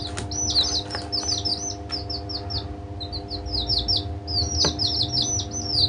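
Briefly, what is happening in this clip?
Baby chicks peeping: rapid, repeated high chirps that fall in pitch, running almost without break with short pauses.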